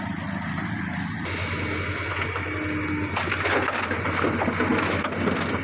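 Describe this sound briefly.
Hydraulic excavator's diesel engine running steadily while it loads rocky red overburden into a steel dump-truck body, with rocks and earth clattering and crushing into the bed at intervals.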